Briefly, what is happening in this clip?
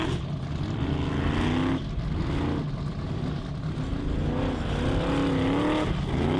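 Formula Offroad buggy's engine revving hard in repeated surges and drops as it claws up a loose dirt hillside.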